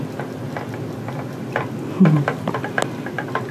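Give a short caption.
Small plastic toy pieces clicking and tapping as they are handled on a tabletop: faint, irregular light clicks.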